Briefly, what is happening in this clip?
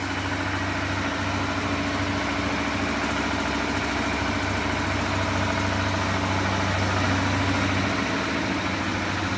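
DAVY MF-50 mini CNG compressor running under load with a steady mechanical hum, compressing natural gas to near 200 bar while filling a car's tank.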